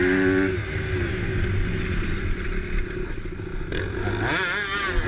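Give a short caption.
Motocross dirt bike engine heard from on board, its revs climbing and dropping over and over with throttle and gear changes.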